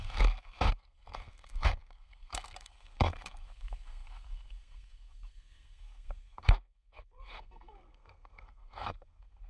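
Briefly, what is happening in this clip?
Plastic bum sled (dupolot) sliding fast down a packed snow slope: a continuous scraping hiss of snow under the sled, with wind buffeting the microphone and many sharp knocks as it runs over bumps.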